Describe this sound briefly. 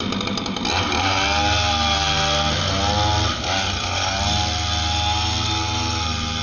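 Two-stroke engine of a Husqvarna 535LS string trimmer running, its pitch wavering up and down slightly.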